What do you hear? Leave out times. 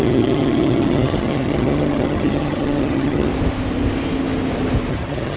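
Small skiff's tiller-steered outboard motor running at speed.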